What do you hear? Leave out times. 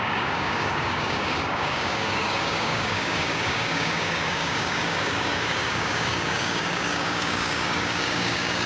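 Diesel subway work train passing on the elevated tracks, mixed with road traffic: a steady engine hum under a dense, even hiss of wheels, rails and traffic that stays level throughout.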